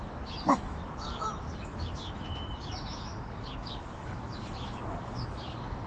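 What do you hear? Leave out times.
Birds chirping and calling, with occasional duck calls, over a steady low background rumble.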